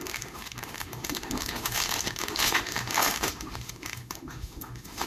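Foil wrapper of a Tim Hortons Upper Deck hockey card pack being torn open and crinkled by hand, a dense crackle with sharp peaks around one and a half and three seconds in.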